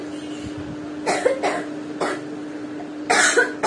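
A woman coughing into her hand: a few short, separate coughs, then a louder run of coughs near the end. It is a cough she has had all day.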